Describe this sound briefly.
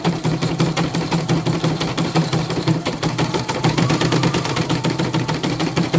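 CNY portable computerized embroidery machine stitching at speed: a rapid, even chatter of needle strokes over the steady hum of its motor, as the hoop carriage moves the cloth under the needle to fill small blocks.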